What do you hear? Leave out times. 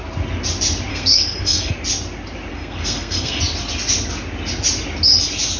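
Small birds chirping in short, high, repeated calls.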